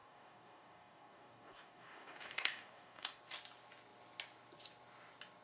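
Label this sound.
icing bag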